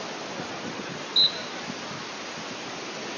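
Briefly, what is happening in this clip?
Steady rushing of surf and wind on a beach.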